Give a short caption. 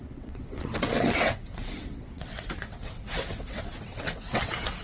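A sealed cardboard case of trading-card boxes being torn open and unpacked: irregular ripping and rustling of tape and cardboard with scattered clicks and knocks.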